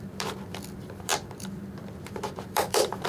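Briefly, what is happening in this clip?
Shark SKWAL 2 helmet's plastic liner tabs and top pad being pried loose from the shell: irregular sharp clicks and snaps, with fabric and foam rustling between them.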